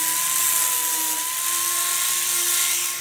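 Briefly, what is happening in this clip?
High-speed grinder cutting metal: a steady whine over a hiss of grinding, its pitch dipping now and then as the wheel bites under load.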